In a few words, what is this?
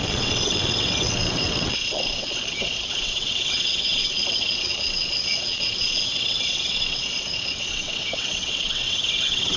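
cricket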